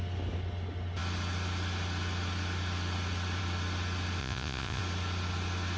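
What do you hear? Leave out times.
Fire engines idling at the scene: a loud, steady low engine drone.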